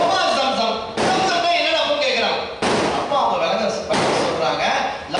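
A man's voice lecturing emphatically into a microphone, in loud phrases with abrupt starts.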